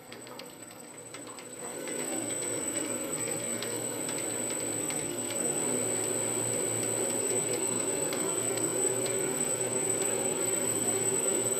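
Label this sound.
lathe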